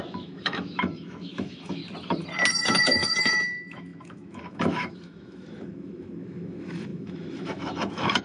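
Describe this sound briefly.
Steel hitch pin being worked by hand into the tractor's trailer hitch jaw, with repeated metal clicks and knocks.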